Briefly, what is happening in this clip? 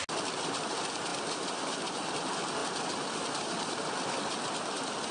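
Fast mountain stream rushing and churning around boulders, a steady wash of water noise.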